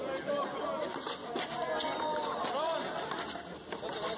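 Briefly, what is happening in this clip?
A frontón ball in a rally, struck by gloved hands and smacking off the wall and concrete floor in a string of sharp, irregular impacts. Voices chatter underneath.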